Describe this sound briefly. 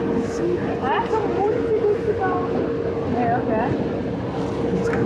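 A boat's motor running under way, a steady hum with a thin held tone over the rush of water, with indistinct voices of nearby passengers.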